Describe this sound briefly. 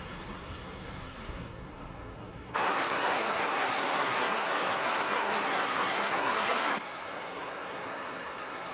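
White-water river rapids rushing over rocks, a steady loud noise of moving water.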